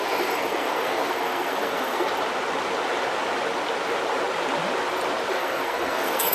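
Creek water running with a steady rushing babble, and a brief cluster of sharp clicks near the end.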